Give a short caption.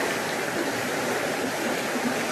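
Steady rush of running stream water, an even noise that holds without breaks.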